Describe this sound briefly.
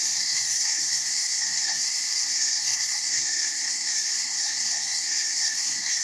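Large vertical band saw running, its blade ripping wooden planks fed along the table: a steady high hiss over a constant low hum.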